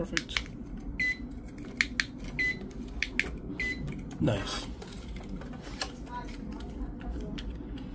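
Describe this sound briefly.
Key fob buttons clicking as they are pressed again and again, with a dozen or so short high beeps from an Xhorse key programmer as it picks up the fob's radio signal, a sign that the fob is transmitting on its new battery.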